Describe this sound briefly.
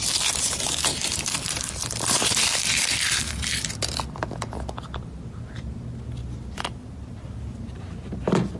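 Foil wrapper of a Kinder Surprise chocolate egg crinkling and tearing as it is unwrapped by hand, in two long stretches.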